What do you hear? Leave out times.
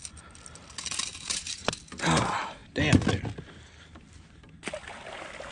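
Metal clinking and jangling of fishing pliers and a jerkbait's treble hooks as the lure is worked out of a pickerel's mouth, with a few scrapes and knocks.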